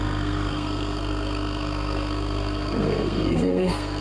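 Steady electrical hum of aquarium equipment, several steady tones with no rhythm. A short stretch of a man's voice, too brief to make out, comes in about three seconds in.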